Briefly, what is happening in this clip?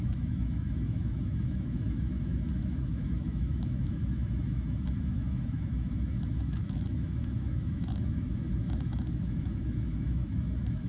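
Steady low rumble of a Finnair jet airliner's cabin in descent, engine and airflow noise heard from a window seat, with a few faint ticks now and then.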